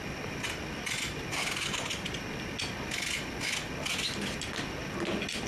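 Y-shaped vegetable peeler scraping strips of skin off a raw potato in short, repeated strokes, about two a second.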